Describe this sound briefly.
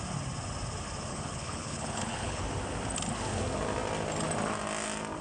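Automatic scooter engine running with its CVT cover off, the freshly cleaned belt drive spinning in the open.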